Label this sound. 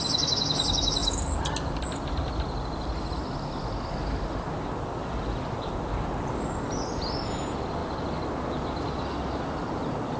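bird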